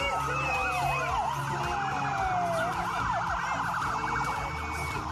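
Several police motorcycle sirens sounding together: slow falling wails overlap a fast yelp in the middle, over the low hum of the motorcycles' engines.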